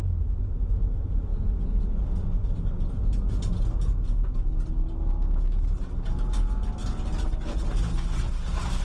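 Race car engine running at low revs while the car rolls slowly, heard from inside a bare cabin as a steady rumble, with scattered clicks and rattles. A hiss builds over the last couple of seconds as the car picks up a little speed.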